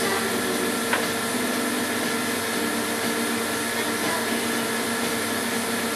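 CDC 9-track tape drive running, its rebuilt air pump giving a steady whir with an even hum. A single click sounds a little under a second in.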